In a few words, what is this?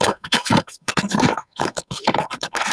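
card pack wrapper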